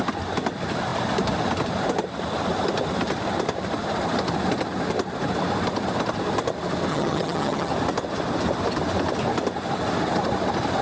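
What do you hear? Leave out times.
A 15-inch gauge railway carriage running along the track: its wheels on the rails make a steady rumble and clatter.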